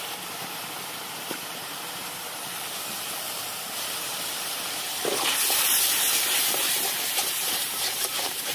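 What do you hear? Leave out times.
Spice paste sizzling in hot oil in a steel wok, the sizzle surging loudly a few times. A metal spatula stirs and scrapes the pan.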